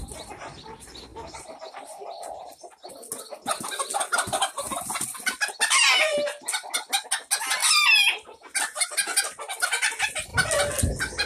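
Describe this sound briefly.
A flock of chickens clucking steadily, with roosters crowing.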